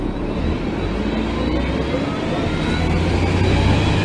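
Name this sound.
bus engine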